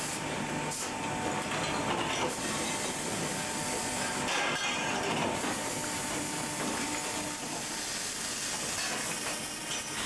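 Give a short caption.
Steady hissing noise of a metal-fabrication shop floor with a low, steady machine hum, in a factory bay where MIG welding is going on.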